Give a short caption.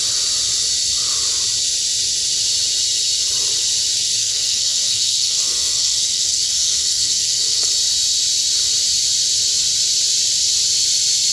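Steady, high-pitched chorus of insects chirring.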